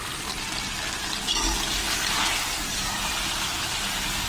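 Potato and aubergine curry sizzling steadily in oil in a pan while being stirred and turned with a slotted spoon, a couple of soft scrapes coming through the hiss. It is the bhunai stage: the softened vegetables are fried down in their own tomato juices.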